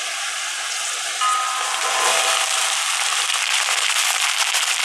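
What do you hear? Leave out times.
Vegetables (cabbage, capsicum, carrot) stir-frying in a steel kadai on high flame, with a steady sizzle. A metal spatula clinks against the pan a few times early on.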